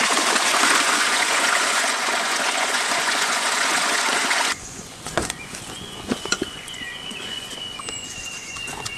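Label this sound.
hatchet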